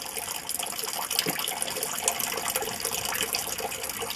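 Water running from a village fountain's spout into its concrete trough, a thin steady stream, splashing as a muddy shoe is rinsed under it.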